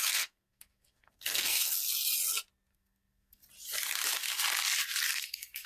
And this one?
tearing and discarding paper
the recording of a tearing paper, turning it into a paper ball and discarding it in a plastic bucket.
recorded with a SF-666 condenser microphone
edited with adobe audition 2018
discarding, paper, ripping, trash